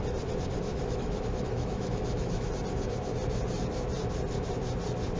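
Black crayon rubbing on paper in quick, even back-and-forth strokes: light-pressure shading that lays down a pale grey tone.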